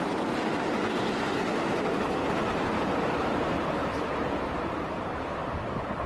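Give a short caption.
Seibu 30000 series electric train running through the station without stopping.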